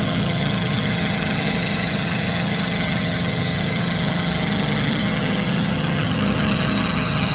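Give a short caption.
Chevrolet small-block 350 V8 in an S-10 Blazer held at steady high revs during a burnout, the rear tires spinning.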